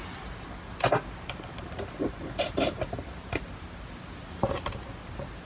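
A few scattered light clicks and taps of small hard objects, the loudest a quick double click about half a second in, with smaller clusters of clicks after it.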